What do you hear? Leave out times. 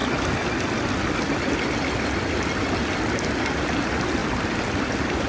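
Shallow water running steadily over grass and around rocks, a continuous rushing trickle.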